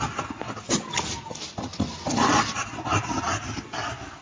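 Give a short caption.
Dogs, a boxer and an English bulldog, breathing and panting close by, with scattered sharp clicks and scrapes.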